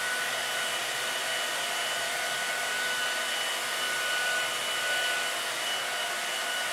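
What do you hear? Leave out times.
Hair dryer running steadily: a constant rush of blown air with a high, unchanging motor whine.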